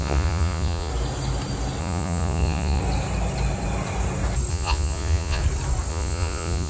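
Insects calling steadily in the background, with a couple of sharp clicks about four and a half seconds in.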